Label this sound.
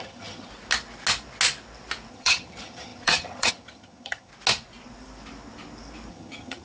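hammer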